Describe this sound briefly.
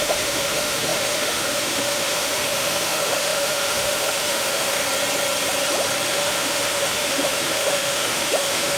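Pump-fed venturi microbubble generator running: a steady hiss of water and air jetting into the water, with a steady hum.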